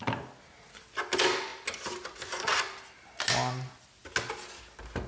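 Sharp clicks and knocks of hard plastic as drives and tool-less drive trays are handled and a tray is pulled from a bay of a Synology DS418play NAS, about five separate knocks, the loudest about a second in.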